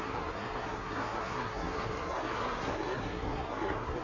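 Steady, loud rush of wind across the microphone mixed with road traffic noise from the expressway below, with faint steady engine-like tones underneath.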